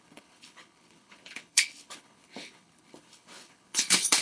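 A few sharp clicks, then a quick cluster of louder clicks and clatter near the end: hand tools being picked up and handled during motorcycle front-end work.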